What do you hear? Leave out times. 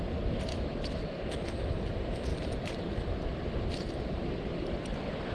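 Wind rumbling on the microphone over a steady rush of surf, with scattered light clicks.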